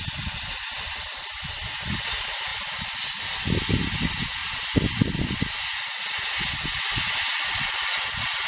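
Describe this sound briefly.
Oxy-fuel cutting torch hissing steadily as it burns through a steel bar.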